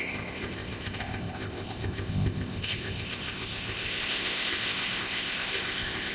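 Steady baseball-stadium crowd noise, an even wash with a low rumble and no distinct voices.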